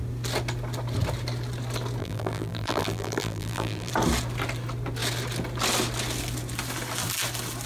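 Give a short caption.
Packing paper and a plastic bag crinkling and rustling, with scattered knocks and taps of cardboard, as items are unpacked from a cardboard box. A steady low hum runs underneath.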